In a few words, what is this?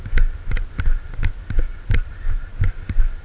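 footsteps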